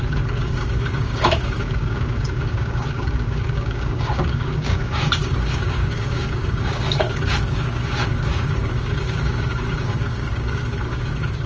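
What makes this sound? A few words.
aquarium equipment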